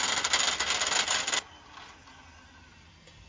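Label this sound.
impact wrench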